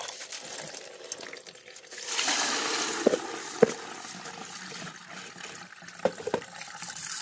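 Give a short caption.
A stream of running water pouring onto soaked rice in a woven bamboo sieve while hands rub the rice to rinse it, giving a steady splashing hiss.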